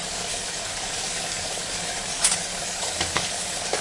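Onions and spices frying gently in oil in a steel kadhai, a steady sizzle with a few light clicks about two and a half to four seconds in.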